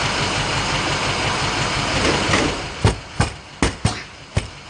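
A steady low rumble fades out about two seconds in, then five sharp knocks on a door: four quick, unevenly spaced raps and a last one a little apart.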